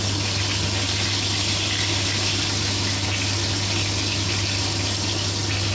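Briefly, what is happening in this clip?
Pork steaks sizzling steadily in hot oil in a wok.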